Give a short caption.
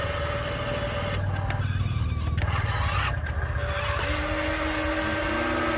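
Electric motors of a radio-controlled excavator whining as the boom and bucket move, the pitch rising and falling as each motor starts and stops, over a low steady hum.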